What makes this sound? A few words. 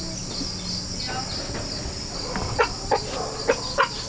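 rooster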